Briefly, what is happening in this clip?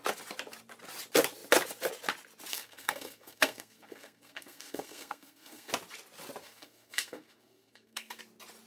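Table saw being unpacked from its shipping box: packaging crinkling and tearing, with quick knocks and rattles of parts being handled.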